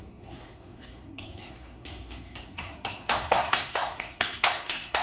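A child clapping his hands: a quick run of about ten sharp claps, about four or five a second, starting about three seconds in.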